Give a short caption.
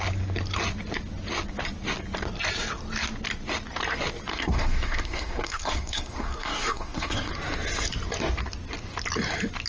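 Close-miked chewing and crunching of chocolate-covered potato chips, with irregular sharp crunches throughout.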